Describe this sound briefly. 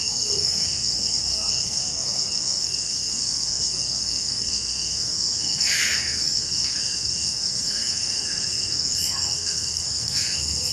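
Crickets chirping in a steady, high-pitched chorus.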